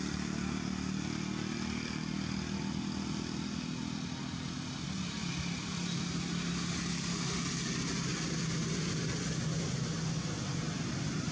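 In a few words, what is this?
traffic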